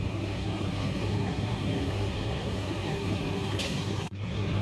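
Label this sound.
background noise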